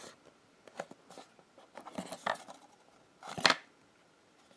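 Stiff cardboard packaging being handled: a few short scrapes and taps, the loudest about three and a half seconds in.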